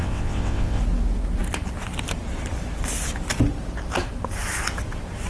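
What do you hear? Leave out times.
Paper handling: light clicks and taps, with a couple of short rustles, as the adhesive backing is lifted with a bloom tool and peeled off a small piece of patterned paper.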